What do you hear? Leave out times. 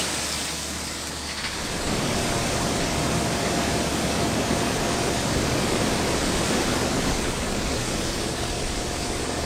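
Plasser & Theurer RMW 1500 ballast cleaning train at work: crushed-stone ballast pours off its conveyor belts into hopper wagons, making a steady, dense rushing of stone over the running machinery.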